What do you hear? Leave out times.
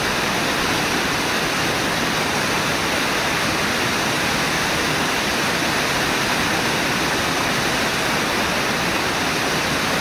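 Brooks River rushing over Brooks Falls and its rapids: a steady, unbroken wash of falling water.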